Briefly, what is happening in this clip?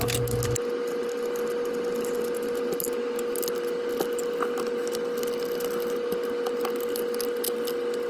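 Small clicks and taps of a screwdriver and fingers handling a die-cast HO scale model locomotive as screws are backed out of its truck, over a faint steady hum.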